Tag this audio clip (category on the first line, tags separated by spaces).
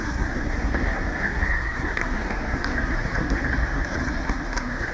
Soundscapes > Nature
data-to-sound sound-installation nature Dendrophone artistic-intervention field-recording soundscape natural-soundscape raspberry-pi modified-soundscape phenological-recording weather-data alice-holt-forest